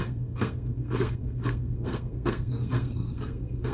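A person chewing a hard, crunchy snack, with about two crunches a second, over a steady low hum.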